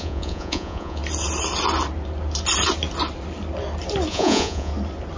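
A person slurping and chewing chicken noodles, with a short, loud slurp a little over halfway through.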